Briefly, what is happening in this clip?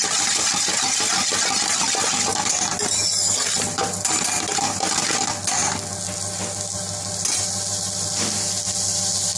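Chicken tikka pieces and onion sizzling in a black iron skillet, with a metal spoon scraping and clinking against the pan in spells of stirring.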